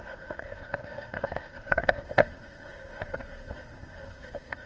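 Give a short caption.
Handling noise from a body-worn action camera as the wearer walks on concrete.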